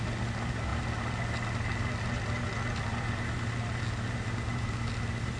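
Steady low drone of an idling engine, unchanging throughout, with a faint steady high whine above it.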